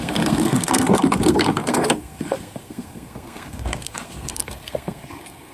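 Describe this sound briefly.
A hooked Papuan black bass thrashing and splashing at the water's surface in three surges.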